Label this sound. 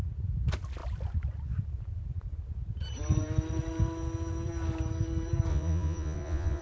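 RC boat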